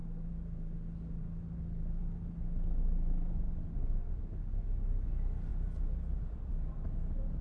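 A car's engine and road noise heard from inside the cabin while driving: a steady low rumble with a hum that drops out about halfway through.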